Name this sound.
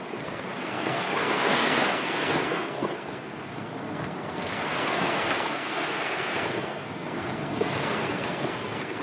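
ocean waves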